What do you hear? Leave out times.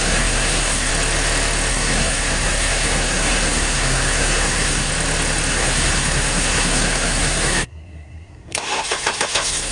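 High-mileage Honda Accord engine (close to 400,000 km) idling just after a cold start, a steady whine over the running.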